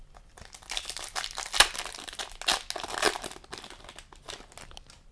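Foil wrapper of a hockey card hobby pack crinkling and crackling as hands pull it open, in irregular bursts, loudest about two and three seconds in.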